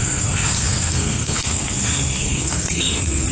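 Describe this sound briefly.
Fire of dry palm fronds burning under a goose carcass that is being singed, a low steady rush with irregular sharp crackles and pops.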